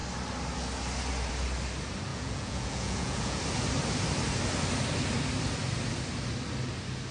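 Road traffic on a wet road: a truck passing close by, its engine rumble and tyre hiss swelling through the middle and easing off near the end.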